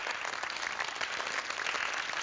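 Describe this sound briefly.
A large audience applauding.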